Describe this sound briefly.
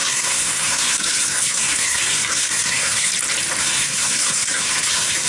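Steady spring rain falling, a dense, even hiss of many small drop hits that holds at one level throughout.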